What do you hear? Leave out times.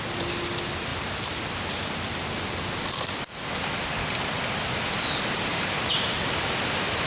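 Outdoor bush ambience.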